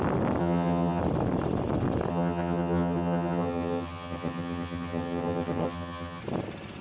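Wind buffeting the microphone over the road noise of a moving vehicle. It drops to a quieter rumble about three seconds in and surges back up near the end.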